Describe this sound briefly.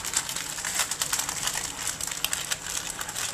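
Wrapping paper rustling and crinkling as it is folded and creased by hand around a paratha, a continuous run of small crackles.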